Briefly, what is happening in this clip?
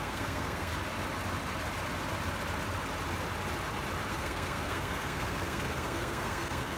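Tân Việt rice threshing machine running steadily while rice stalks are fed into its threshing drum, a constant mechanical din with a low engine hum underneath.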